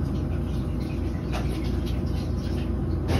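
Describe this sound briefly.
Warm-air fan heater running with a steady low hum, and three light clinks of crockery being washed at a sink.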